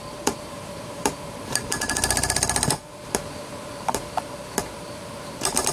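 A rubber-band model airplane's wire propeller shaft clicking as its hook bumps against the white plastic nose bearing while the propeller turns. There are single clicks, then a fast run of about a second, more scattered clicks, and a second short fast run near the end. The clicking is a sign that the shaft has been bent and needs bending back.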